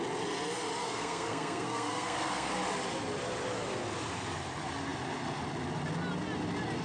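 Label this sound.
race car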